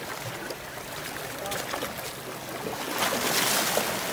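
Sea water washing against the rocky shore, with a louder surge of water about three seconds in.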